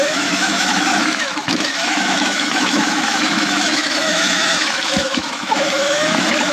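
Sur Ron X electric dirt bike ridden on a dirt trail: a faint motor whine that rises and falls with the throttle, over steady tyre and rattle noise, with a few sharp knocks from bumps.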